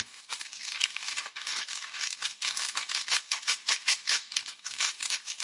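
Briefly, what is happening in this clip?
Plastic chocolate-bar wrappers crinkling as fingers squeeze and rub them.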